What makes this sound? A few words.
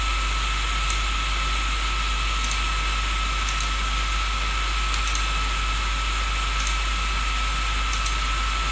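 computer mouse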